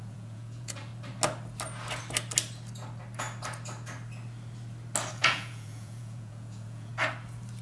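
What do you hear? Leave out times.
Irregular sharp clicks and light taps of metal tweezers and a plastic spudger on the parts of a disassembled Samsung Galaxy A3 smartphone, over a steady low hum.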